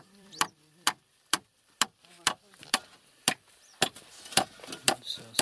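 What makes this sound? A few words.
hatchet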